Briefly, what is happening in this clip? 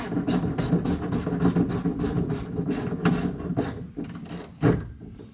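Metal seat and harness hardware and hand tools clicking and knocking inside a stripped race-car interior.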